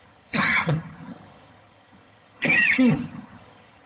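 A person coughing twice: two short, sharp coughs, one about half a second in and one a little under three seconds in.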